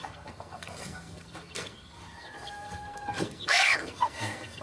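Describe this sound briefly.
Chickens clucking.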